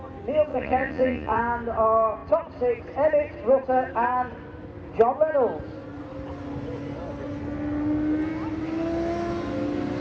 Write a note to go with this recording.
BSB 1998 ... Superbikes ... Race 1 ... commentary ... one point stereo mic to minidisk ... almost the full race distance ... time is optional ...